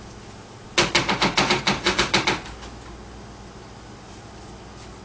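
A brush scrubbed rapidly over an ear of shucked corn to clear off the silks: a quick, even run of brushing strokes, about seven a second, lasting under two seconds, starting about half a second in.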